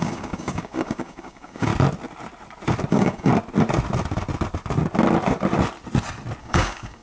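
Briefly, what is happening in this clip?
Hands squeezing and rubbing a filled rubber balloon: irregular squeaks and rubbery rustles of the latex under the fingers.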